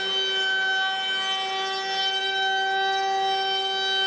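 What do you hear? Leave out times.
Table saw running with a steady whine while ripping a maple board along the fence.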